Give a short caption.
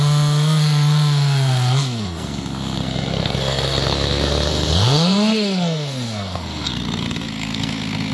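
GZ4350 two-stroke chainsaw cutting into a tree trunk, its engine running under load in the cut.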